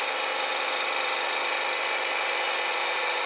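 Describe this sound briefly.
Hydraulic press running steadily as its ram slowly crushes an aerosol can.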